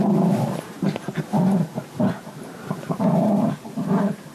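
Cairn terrier growling in a series of short bouts, about five, the first and longest at the very start, while it rolls around on a bed.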